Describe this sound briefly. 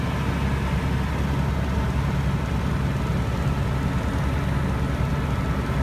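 Helicopter in flight heard from inside the cabin.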